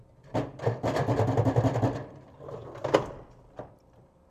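Drawer of an old metal tool chest being pulled open: a rattling, scraping slide for about a second and a half, then a sharp clank about three seconds in and a lighter click after it.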